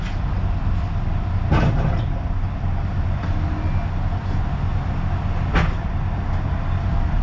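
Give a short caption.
Inside a London double-decker bus: a steady low engine and road rumble as the bus slows and stands at a bus stop, with a few sharp knocks and rattles from the bodywork, the loudest two late on.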